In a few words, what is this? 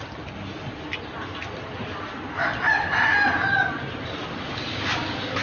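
rooster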